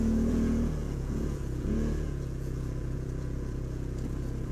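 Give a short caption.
ATV engine running at low speed, rising and falling repeatedly with the throttle as the quad drives through a shallow, stony river, with a hiss of water splashing under the wheels.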